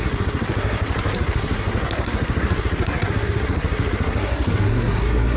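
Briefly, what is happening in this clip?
A Suzuki GS150 motorcycle's single-cylinder engine runs steadily under way.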